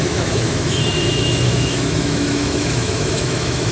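Steady street traffic noise from motorcycle and car engines, with a thick stream of milk poured from a steel churn splashing into a large steel pan of milk.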